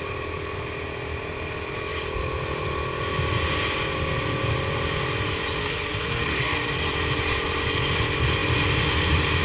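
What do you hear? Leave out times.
Go-kart engine running hard, heard from the driver's seat over a low rumble.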